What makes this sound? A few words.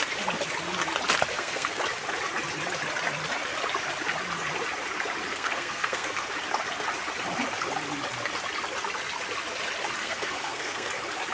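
stream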